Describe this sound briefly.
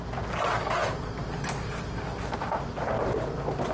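Handling noises from a new car AC condenser being taken out of its packaging: a series of short, irregular scrapes and rustles.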